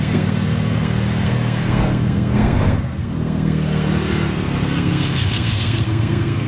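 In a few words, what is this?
ATV engine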